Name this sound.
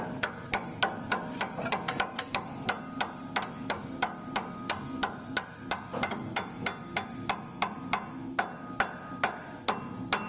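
hammer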